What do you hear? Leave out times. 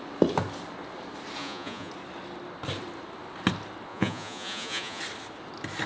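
Food-preparation handling sounds.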